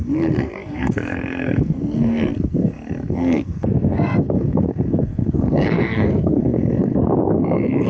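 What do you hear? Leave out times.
A baby hippo bawling in distress.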